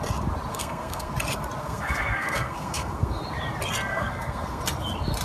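A 10 mm spanner gives light metallic clicks and knocks as it works the nut on the car battery's negative terminal clamp, disconnecting the battery, over a low rumble. A short harsh call sounds twice, about two and four seconds in.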